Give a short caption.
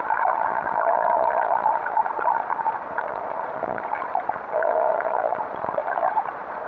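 Muffled underwater gurgling and water movement picked up by a camera submerged in a waterproof housing.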